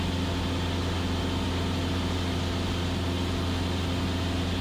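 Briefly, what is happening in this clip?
Cessna 172S's four-cylinder Lycoming engine and propeller droning steadily in flight, a constant low hum with an even noise over it.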